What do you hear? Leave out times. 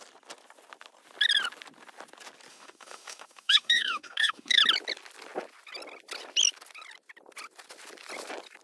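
Tarpaulin rustling and rope being handled as a cover is tied down over a motorcycle. Several short, high-pitched squeaks cut through.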